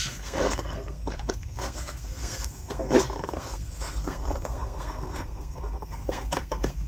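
Hands lifting a wristwatch on its cushion out of a cardboard presentation box: faint rustling of the box insert with scattered small clicks and scrapes, and one slightly louder handling sound about three seconds in.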